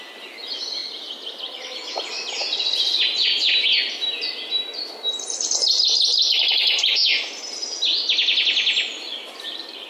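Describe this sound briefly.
Birdsong.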